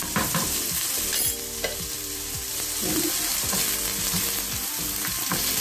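Diced red onion sizzling in hot oil in a frying pan over high heat, stirred with a wooden spoon that knocks and scrapes against the pan now and then.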